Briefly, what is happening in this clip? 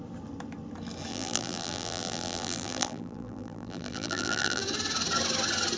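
Battery-powered remote-control toy semi-truck's small electric motor and gears whirring in short runs as it drives.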